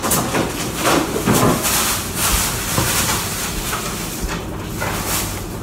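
Soft, irregular wiping and squishing strokes as foamy shaving-cream slime mixture is scraped off into a bowl, fading out toward the end.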